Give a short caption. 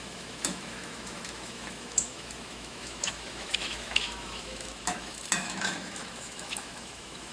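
Eggplant pieces deep-frying in a wok of oil, a steady sizzle with scattered clinks and scrapes of a wire spider strainer against the pan.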